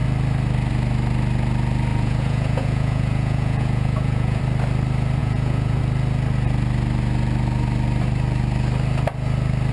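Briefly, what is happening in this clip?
Regon R1 firewood processor's engine running steadily at a constant speed.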